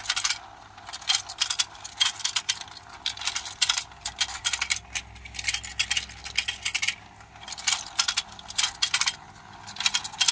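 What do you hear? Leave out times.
Small plastic toy fish from a children's fishing game clicking and clattering as they are hooked, lifted and dropped into a plastic basket: many quick, irregular clicks in clusters.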